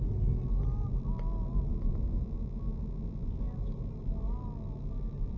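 Car driving along a road, heard from inside the cabin: a steady low rumble of tyres and engine, with faint short chirps and a few light clicks over it.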